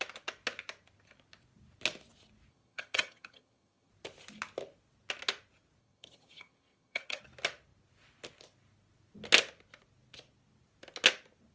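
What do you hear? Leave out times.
Plastic highlighter pens clicking and knocking against one another and a clear acrylic tray as they are set in a row, in short irregular taps, with two louder knocks in the later part.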